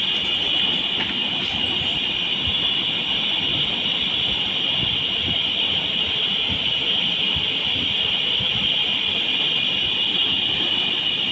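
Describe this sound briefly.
Steady high-pitched hiss that does not change, with a few faint clicks.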